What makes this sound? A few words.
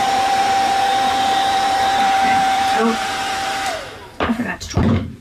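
hair dryer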